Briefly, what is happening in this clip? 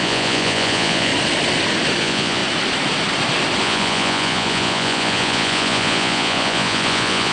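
Rushing mountain stream pouring over rocks.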